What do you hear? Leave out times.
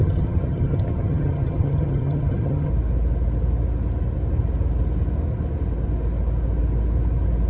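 Steady low rumble of a stationary car's idling engine and ventilation, heard from inside the cabin.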